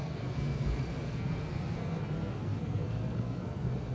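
Steady low hum of a moving car, engine and road noise with no sudden events.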